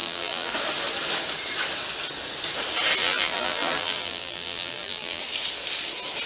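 Garden hose nozzle spraying water onto a motorcycle's rear wheel and exhaust, rinsing off degreaser: a steady hiss of spray that starts suddenly.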